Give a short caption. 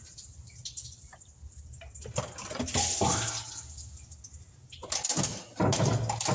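Irregular metallic clinks, taps and rattles of tools and engine parts being handled during an engine teardown.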